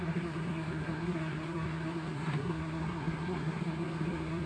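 Engine of a horizontal directional drilling rig running steadily, a constant even hum.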